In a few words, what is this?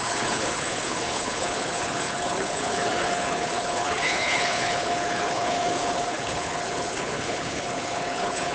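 trade show floor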